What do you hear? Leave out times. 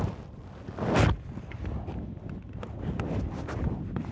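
Rustling and knocking of a phone being handled close to its microphone.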